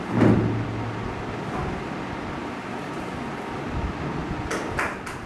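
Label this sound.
handling noise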